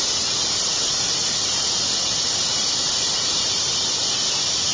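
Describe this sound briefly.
Steam and hot water blasting steadily from the blowdown valve at the base of a steam generator, flushing out the boiler.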